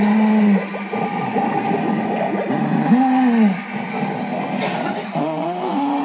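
Three drawn-out, wordless moaning calls, each rising and then falling in pitch, over a steady background hiss.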